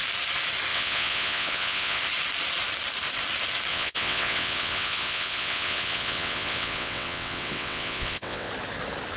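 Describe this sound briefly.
Chunks of crocodile meat in chili paste sizzling in hot oil in a pan while being stirred with a wooden spatula, with small scraping ticks from the stirring.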